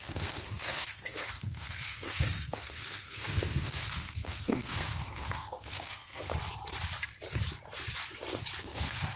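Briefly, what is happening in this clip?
Footsteps crunching and rustling through dry leaves and dead grass, with irregular crackles from the walking.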